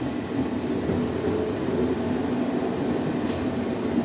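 Locomotive running on the rails through a tunnel, heard from inside its cab: a steady rumble of the running gear and engine with no horn or speech over it.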